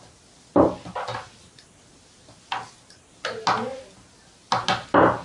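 Thick 3 mm wire being bent and wound by hand into a spring coil, giving a series of separate sharp clicks and knocks a second or so apart, the loudest near the end.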